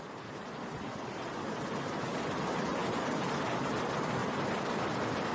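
Shallow stream rushing over rocks in small rapids, a steady rush of water that grows gradually louder.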